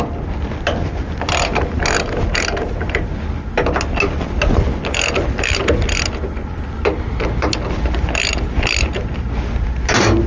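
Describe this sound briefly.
Hand socket ratchet clicking in short, irregular runs as the bolts of a Cat hydraulic excavator's return filter cover are loosened and backed out.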